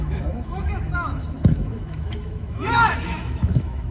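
A single sharp thud of a football being struck about one and a half seconds in, with players' shouts around it, the loudest a shout about three seconds in, and a few lighter knocks near the end.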